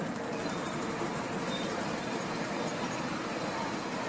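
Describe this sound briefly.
Romulus-type miniature live-steam locomotive No. 2 pulling a train of passenger riding cars on a small-gauge park railway, approaching and going past: a steady running noise of the engine and wheels on the track that grows louder.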